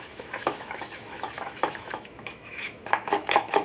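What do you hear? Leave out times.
Metal spoon stirring a thick flour-and-water batter in a stainless steel bowl, clinking against the bowl's side again and again.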